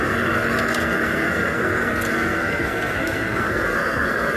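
Stew boiling hard in a griddle pan over a portable gas burner: a steady hiss with a couple of faint pops.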